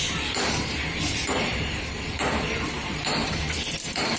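Cooking oil trickling into a hot kadai, then heating in the pan with scattered sharp ticks and small pops, about one a second and a quick flurry near the end, over a low steady hum.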